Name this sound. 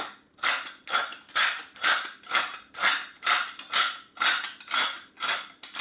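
pepper mill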